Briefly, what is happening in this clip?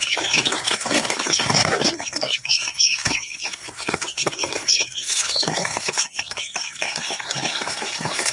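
A crowd of newly delivered broiler chicks peeping, many short high chirps overlapping. Scattered rustles and knocks run under the chirps.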